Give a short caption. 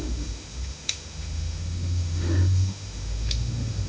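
Dial of a small Master Lock combination padlock being turned back and forth with the shackle held under tension, giving faint, scattered clicks as it is worked through its gates to find the third number.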